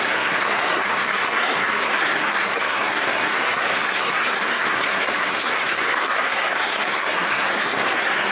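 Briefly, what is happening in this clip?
Large audience applauding steadily, a dense, unbroken clapping with no pauses.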